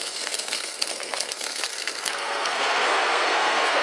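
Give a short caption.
Irregular faint clicks and crackles over a soft hiss.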